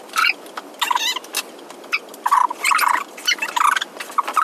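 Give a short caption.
Sheets of paper being handled and folded, rustling and crinkling in short, irregular bursts.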